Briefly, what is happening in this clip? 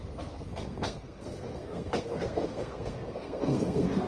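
Mumbai suburban electric train running, heard from its open doorway: a continuous rumble with the wheels clattering over rail joints and crossings.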